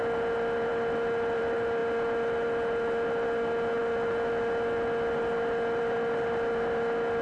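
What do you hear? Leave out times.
Steady whine of a small FPV flying wing's brushless motor and pusher propeller at constant cruise throttle, heard from on board over wind noise.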